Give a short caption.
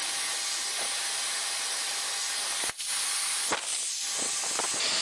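Hair dryer running, a steady rush of air with a faint motor whine, blowing on a PVC shrink wrap over an 18650 lithium-ion battery to shrink it tight.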